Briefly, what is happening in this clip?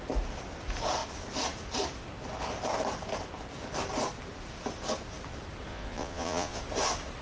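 Shoelace being pulled and slid through the eyelets of a new sneaker.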